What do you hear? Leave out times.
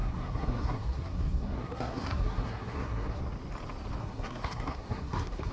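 Trek Slash 9.9 enduro mountain bike riding down a rough trail: a loud, constant rumble of tyres and wind on the camera's microphone.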